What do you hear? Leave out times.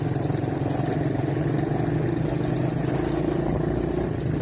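Quad bike engine running steadily under way.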